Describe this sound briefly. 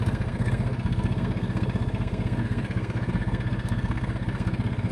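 Vehicle engine idling steadily.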